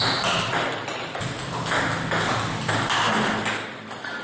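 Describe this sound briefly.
Table tennis rally: a celluloid-type ping-pong ball clicking off the paddle rubbers and bouncing on the table in a steady back-and-forth run of sharp ticks, as backhand loops are played with the wrist alone.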